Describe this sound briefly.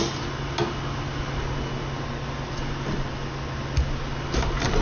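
Irregular clicks, taps and rattles of hands handling wiring and connectors inside an air handler's control panel.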